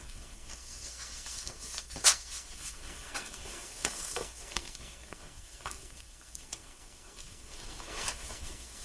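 Sheets of printed sticker paper being rustled and shuffled by hand, in irregular short crinkles and taps, over a low steady hum.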